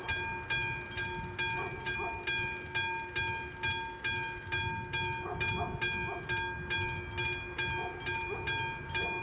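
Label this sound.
crossing bell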